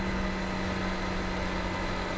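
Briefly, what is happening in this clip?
Honda CRF250 Rally's single-cylinder engine running steadily at expressway cruising speed, with a constant low rumble.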